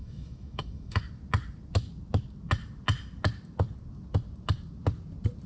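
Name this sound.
chopping wood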